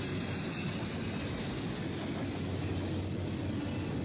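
Enclosed autorack freight cars rolling past: a loud, steady noise of steel wheels on the rails.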